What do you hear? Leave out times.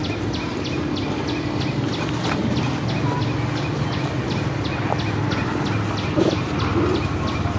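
Forest ambience.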